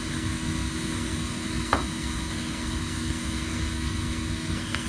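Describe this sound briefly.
A lit butane soldering iron hissing faintly under a steady low hum.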